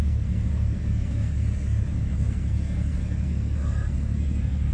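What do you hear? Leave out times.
Narrowboat diesel engine running steadily at low revs with an even beat.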